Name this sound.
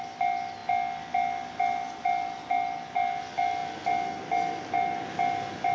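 level crossing bell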